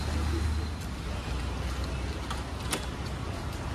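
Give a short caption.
Street ambience: a steady low rumble of road traffic.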